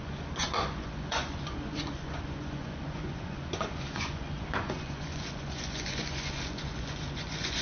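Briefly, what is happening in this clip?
Handling of a small cardboard box and its packaging: a few light clicks and taps as the box is opened.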